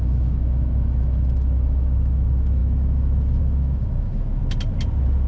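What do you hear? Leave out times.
A Mercedes-Benz Arocs truck's six-cylinder diesel engine, heard from the cab while driving: a steady low drone that drops away briefly several times, with a few sharp clicks.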